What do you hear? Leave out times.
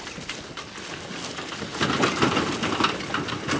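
Horse-drawn cart passing close by on frozen, gravelly ground.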